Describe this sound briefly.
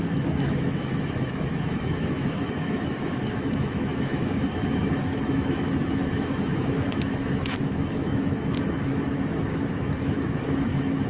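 Trolleybus interior while riding: a steady electric hum over road rumble, with scattered rattles and knocks from the body and fittings.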